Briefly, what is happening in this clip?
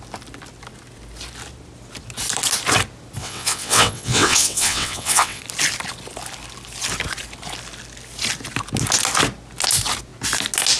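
Thick pink jelly slime being poked, squeezed and stretched by hand, giving off irregular sticky clicks and pops in clusters with short quiet gaps.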